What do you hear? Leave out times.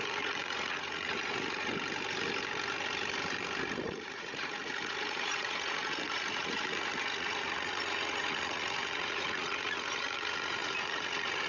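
1941 Caterpillar D2 crawler tractor's four-cylinder D3400 diesel engine running steadily under load as it pulls a two-bottom moldboard plow.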